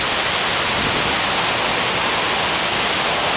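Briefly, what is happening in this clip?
A river in flood rushing through whitewater rapids over boulders: a loud, steady rush of water.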